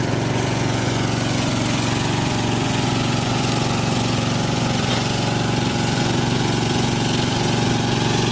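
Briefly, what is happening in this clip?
Toro Greensmaster 3100 riding greens mower's engine running steadily as the machine drives across the grass, its pitch shifting slightly a few times.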